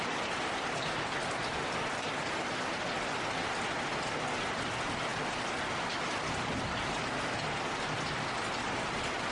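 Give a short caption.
Steady heavy rain falling on broad tree leaves and nearby surfaces, a dense even hiss with scattered sharper drop ticks.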